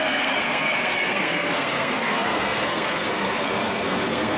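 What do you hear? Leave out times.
Airbus A319-133CJ's IAE V2500 turbofans at takeoff thrust as the jet climbs out and passes overhead.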